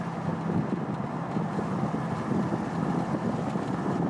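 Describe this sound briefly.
Volkswagen Thing's air-cooled flat-four engine running as the open car drives, with wind rushing past.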